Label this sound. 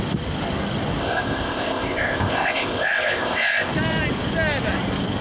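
wind noise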